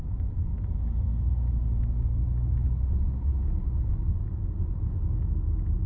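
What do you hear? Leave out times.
Car driving slowly through city streets, heard from inside the cabin.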